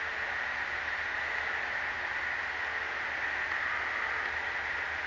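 Steady night chorus of the swamp forest: a dense, even high buzz, with one faint click just after the start.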